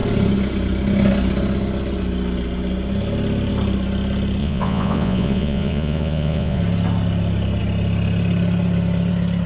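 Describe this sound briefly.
Mercedes-AMG CLA 35's 2.0-litre turbocharged four-cylinder running steadily at idle through a 200-cell catless downpipe with the particulate filter deleted.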